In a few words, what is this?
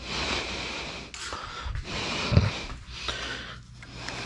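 handling noise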